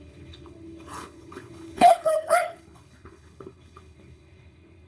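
Italian greyhound barking: three short, quick barks about two seconds in.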